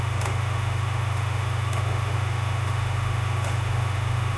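A steady low electrical hum with faint hiss under it, and a few faint clicks.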